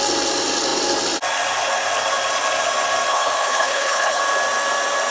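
Suavinex baby food processor's blender motor running steadily, puréeing soup for a baby. About a second in it breaks off for an instant and carries on at a higher pitch.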